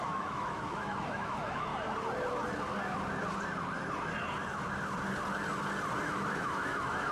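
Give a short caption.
London Fire Brigade emergency siren on a rapid yelp.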